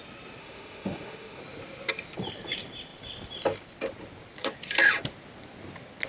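Scattered clicks and knocks from a Daiwa Tatula baitcasting reel and rod being handled as the lure is wound in to the rod tip. The sharpest click comes about four and a half seconds in, right before a short rustling burst, with one more sharp click near the end.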